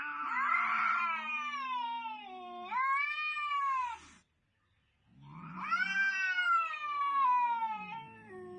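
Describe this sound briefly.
Domestic cat yowling.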